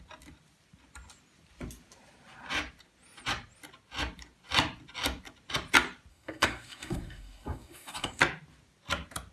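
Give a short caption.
Hand carving tools cutting and paring a wooden relief panel: many short, irregular scraping cuts with a few longer strokes.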